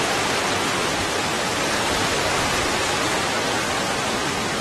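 Steady, even rushing noise of outdoor ambience, breeze and rustling foliage, with no distinct events.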